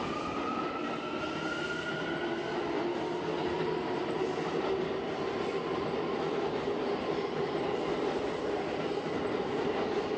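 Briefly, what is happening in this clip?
Subway train pulling out of a station.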